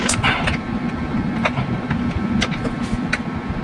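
Screwdriver working out the cover screws of a Westerbeke generator's impeller housing: a few scattered sharp metallic clicks, the first the loudest, over a faint low steady hum.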